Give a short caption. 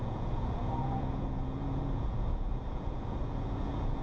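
Inside the cabin of an Audi S4 driving on a snow-covered road: a steady low rumble of tyre and road noise. Under it.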